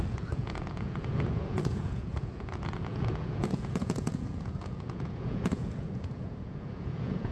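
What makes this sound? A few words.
fireworks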